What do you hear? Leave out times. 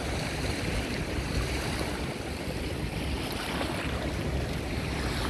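Wind rumbling on the microphone over a steady wash of choppy sea water.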